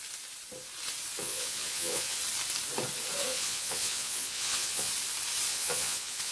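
Shredded chicken and grated carrot sizzling in a frying pan with a steady hiss, stirred by a wooden spatula that scrapes and taps against the pan in repeated short strokes.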